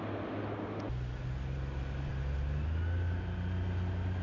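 After about a second of even wind and water noise, a tiller-steered outboard motor runs at speed as the boat heads off, a steady low engine note that rises slightly about two seconds in.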